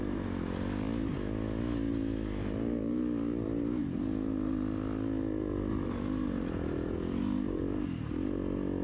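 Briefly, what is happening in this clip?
Motocross bike engine heard from on board, revving hard and easing off again and again, its pitch rising and falling with each throttle and gear change as it pulls through deep sand.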